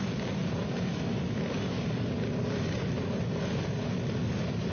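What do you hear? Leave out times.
Flat-track racing motorcycle engines running loud and without a break, their pitch rising and falling as the throttles open and close.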